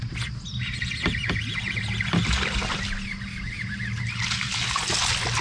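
A hooked largemouth bass splashing and thrashing at the water's surface as it is reeled in to the boat, heaviest about five seconds in.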